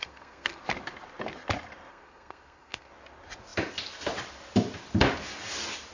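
Scattered light clicks and knocks, with a short rustle about four and a half seconds in.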